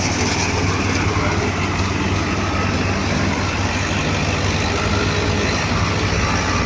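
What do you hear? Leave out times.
Drum chipper running while it crushes plastic waste.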